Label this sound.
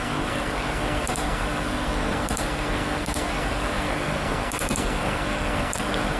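computer mouse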